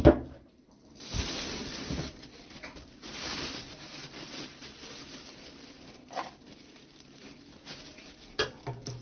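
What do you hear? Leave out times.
Kitchen sink sounds: water running from the tap, with small knocks and clatter of a pot and scissors and the crinkle of a plastic bag of quail eggs.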